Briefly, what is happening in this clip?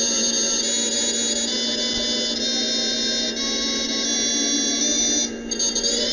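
Simulated CNC lathe spindle and cutting whine from the lathe simulator software during a G71 roughing cycle.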